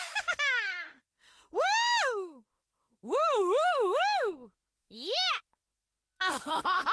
AS069238 yeah
voice of user AS069238